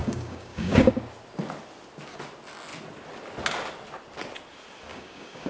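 People walking into a room: scattered footsteps, soft knocks and rustles, with the loudest knock about half a second in.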